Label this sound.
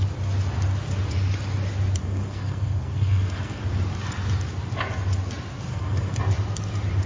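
knitting needles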